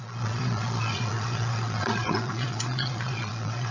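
A steady low hum with background hiss, and a sharp click about two seconds in followed by a few fainter clicks.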